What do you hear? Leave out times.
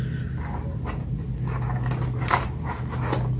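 Stiff cardstock being handled, creased and pressed into shape by hand: scattered rustles, taps and crinkles of paper, over a steady low hum.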